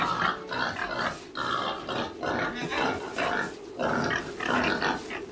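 A pig grunting over and over in quick, short calls, about two or three a second.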